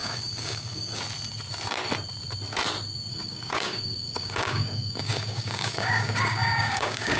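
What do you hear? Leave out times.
Plastic parcel wrapping and packing tape being torn open by hand, crinkling, with several sharp snaps as it rips.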